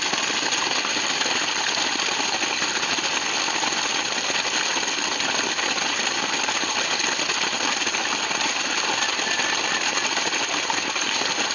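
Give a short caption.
Borewell water gushing steadily from a pipe outlet and splashing onto wet ground, lifted by a 5 hp, 10-stage submersible pump running at full flow.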